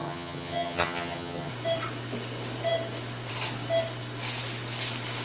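Operating-room patient monitor beeping about once a second, one short identical tone each time, the pulse beep that tracks the patient's heartbeat, over a steady electrical hum. Faint rustling and clicks of instruments being handled come in between.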